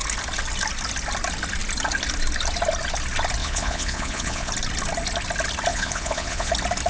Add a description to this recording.
A car passing nearby. SD-702, Me-64, NOS